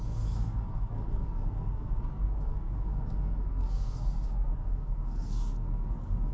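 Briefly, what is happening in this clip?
Driving noise from a 2021 Toyota Fortuner's 2.7-litre naturally aspirated four-cylinder petrol engine and its tyres on the road: a steady low rumble.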